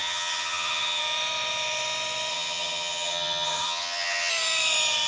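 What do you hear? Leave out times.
Handheld electric polisher running steadily with a pad on a soft Plexiglas window, polishing out sanding marks with compound.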